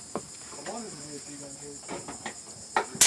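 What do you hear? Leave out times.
Steady high-pitched chirring of insects.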